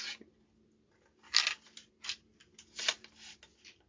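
Handling noise from a Colt SP-1 AR-15 rifle being turned over in the hands: four short scraping, clicking sounds of hands and parts against the rifle, the loudest a little under one and a half seconds in.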